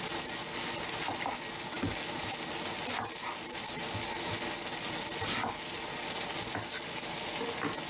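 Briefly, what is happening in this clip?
Chicken frying in olive oil in a pan, a steady sizzle, with a few sharp knocks of a knife cutting through mango onto a wooden cutting board.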